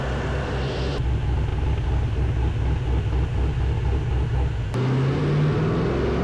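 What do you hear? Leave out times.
Cammed 6.0-litre L98 V8 of a Holden VZ SS ute running on a chassis dyno.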